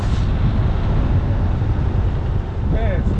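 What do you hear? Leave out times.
A vehicle driving on a rough dirt forest road: a steady low rumble of engine and tyres on gravel.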